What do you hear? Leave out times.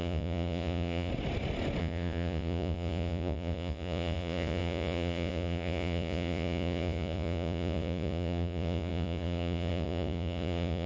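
Racing go-kart's engine running continuously at speed around the track, heard close up from on board the kart.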